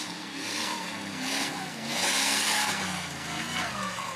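A motor vehicle engine revving in repeated bursts, four times, the longest and loudest about two seconds in.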